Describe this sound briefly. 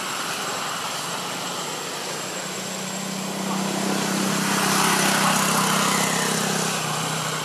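A passing engine.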